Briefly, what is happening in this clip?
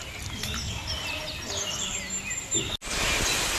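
Birds chirping faintly in the open air.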